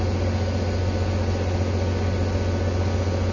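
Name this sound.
diesel locomotive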